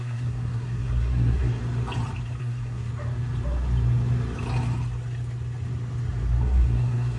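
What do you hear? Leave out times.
Consul CWE13AB 13 kg top-load washing machine draining a full load.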